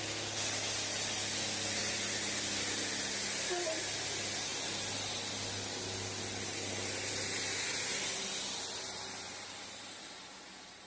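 Class 156 Super Sprinter diesel multiple unit pulling away under power: its underfloor diesel engines run with a steady low drone and a broad hiss over it. The sound fades steadily over the last few seconds as the train draws away.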